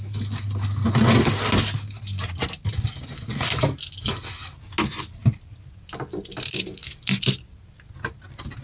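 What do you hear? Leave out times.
Hands unboxing a microphone: the cardboard box and packaging are handled, scraped and tapped, giving scattered clicks, patters and short rustles.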